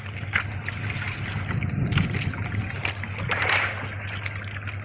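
Water lapping and trickling against the hull of a small boat at sea, in uneven swells, over a steady low hum.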